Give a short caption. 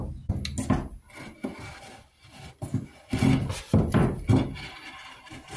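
Razor knife trimming dried glue squeeze-out from the edge of a glued red oak stave: short scraping cuts and wooden knocks against the workbench.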